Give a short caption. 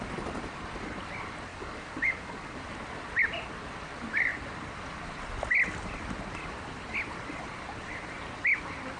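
European bee-eaters calling.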